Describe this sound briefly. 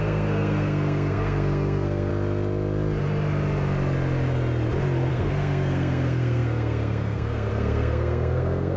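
1999 Suzuki SV650S's 90-degree V-twin with an Akrapovic full exhaust system, heard from the rider's seat under way. The revs climb and drop several times through gear changes and throttle on and off.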